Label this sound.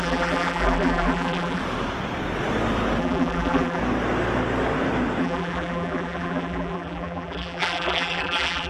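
traffic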